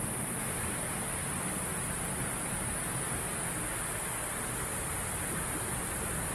桃米溪, 紙寮坑, 桃米里 - Sound of water and Insect
Bridge, Insect sounds, Sound of water, The sound of thunder
Zoom H2n MS+XY +Spatial audio